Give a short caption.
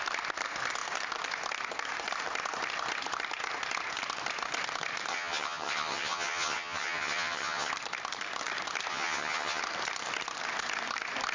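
A crowd applauding.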